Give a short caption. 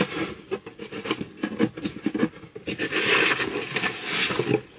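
Rummaging in a box: paper and packaging rustling and scraping, with scattered small clicks and taps.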